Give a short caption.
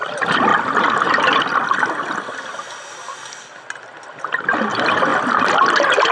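Scuba diver breathing through a regulator underwater.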